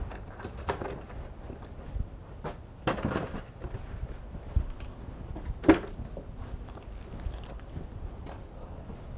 Soundscapes > Urban
Garbage Shelter Gate
Old recording, made probably with phone while taking out the garbage, in early 2015. Contains also throwing away paper and crushing plastic bottles sounds.
door, gate, squeak, squeaky